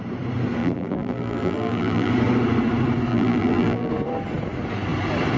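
Diesel engine of a large mining wheel loader running as it works a load of material: steady, loud engine noise with a low hum.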